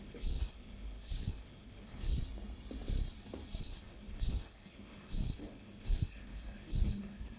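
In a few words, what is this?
cricket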